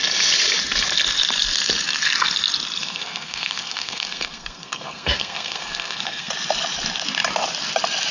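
Chopped onion frying in hot oil in a pan over a wood fire, a steady sizzle that eases off a little, with scattered clicks and taps as it is stirred.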